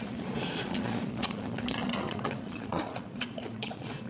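Eating at a table: a string of sharp, irregular clicks and taps of chopsticks against dishes, with chewing, over a low hum that comes and goes.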